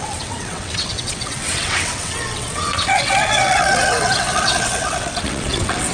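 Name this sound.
rooster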